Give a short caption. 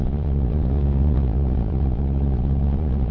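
Harley-Davidson Street Glide's V-twin engine running steadily while the motorcycle cruises along the road, heard from the rider's seat.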